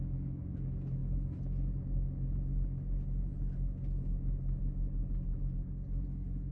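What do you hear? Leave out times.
Heavy truck's diesel engine running steadily at a constant speed.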